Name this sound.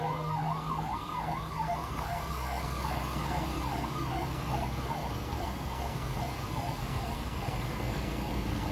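siren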